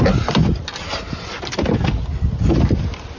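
A pickup truck's door being opened by its outside handle, the latch clicking about half a second in, followed by a few lighter clicks and knocks.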